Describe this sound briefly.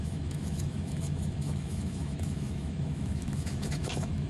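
Paper being folded and creased by hand: irregular short rustles, scrapes and crinkles over a steady low hum.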